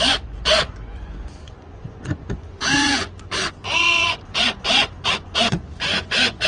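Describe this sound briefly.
Small cordless screwdriver motor run in short bursts.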